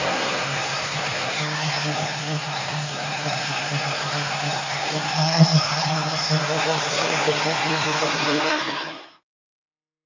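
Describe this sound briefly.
Heavy-lift multirotor drone carrying a 6 kg spotlight.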